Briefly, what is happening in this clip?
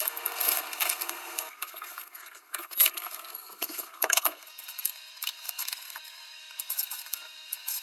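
Pieces of baseball-glove leather being handled and worked at a table.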